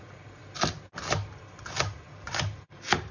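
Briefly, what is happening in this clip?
Kitchen cooking sounds.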